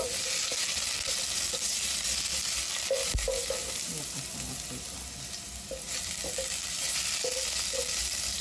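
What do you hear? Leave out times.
Ginger and onion slices sizzling and frying in hot oil in a pot. The sizzle starts suddenly as the first pieces go in, fades somewhat.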